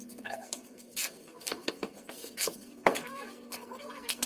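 Irregular sharp taps and knocks of bricklaying: a brick hammer and clay bricks knocking on the brick wall as the bricks are set and trimmed. A faint steady hum and low voices run underneath.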